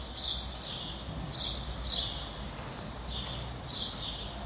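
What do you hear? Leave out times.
Small birds chirping continuously, over the rhythmic footfalls of a ridden horse moving on arena sand.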